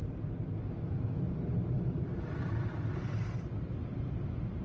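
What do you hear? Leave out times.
Steady low rumble of car wash tunnel machinery heard from inside a car near the tunnel exit.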